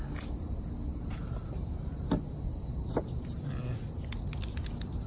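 Steady high chirring of night insects over a low rumble, with one sharp click about two seconds in and a few faint ticks near the end.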